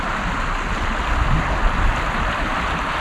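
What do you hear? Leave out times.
Steady even hiss with a low rumble underneath, unchanging, with no distinct events.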